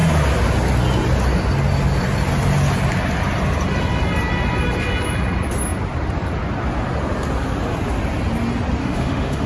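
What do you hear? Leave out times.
Busy city street traffic.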